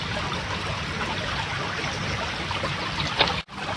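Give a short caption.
Water running and trickling steadily, as from a small garden stream or rock waterfall, broken by two short cuts.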